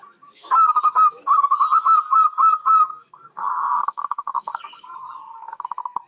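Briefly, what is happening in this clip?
Zebra dove (perkutut) cooing: loud bouts of rapid, stuttering coo notes repeated over and over with short pauses between them.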